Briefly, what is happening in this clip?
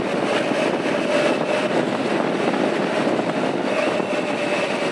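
Triumph Tiger 1200's three-cylinder engine accelerating hard.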